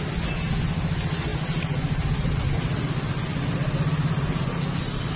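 An engine running steadily at idle with a low, rapid pulse.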